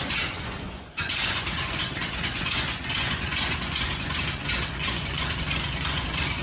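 1928 Ford Model A's 201-cubic-inch flathead four-cylinder engine starting, catching suddenly about half a second in, then running at a steady cold idle with a quick, even beat.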